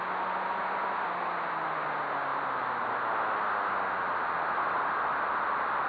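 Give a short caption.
Onboard sound of a large-scale RC car driving on asphalt: a loud, steady rush of wind and tyre noise.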